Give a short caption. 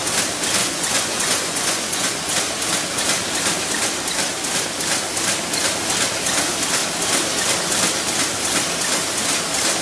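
Mini-cone forming machine running at speed: a fast, even mechanical clatter of regular clicks over a steady whir.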